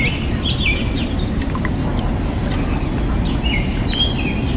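Small birds chirping in short, repeated sweeping phrases, some gaps between them, over a low steady rumble on the microphone.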